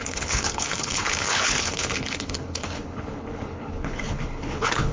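Cellophane shrink-wrap crinkling and tearing as it is pulled off a small cardboard box, loudest about one and a half seconds in, then fading to light handling. A single sharp tap near the end.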